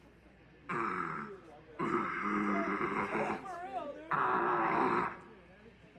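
Harsh guttural screams into a PA microphone: three loud, rough bursts with short gaps between them, the kind of vocal check a heavy band's singer gives before a set.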